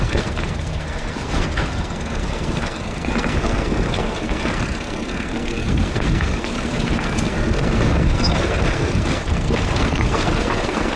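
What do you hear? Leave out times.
Scott Spark 950 full-suspension mountain bike on Maxxis Dissector tyres riding over rocky dirt singletrack: steady tyre and trail noise with frequent rattles, clicks and knocks from the bike.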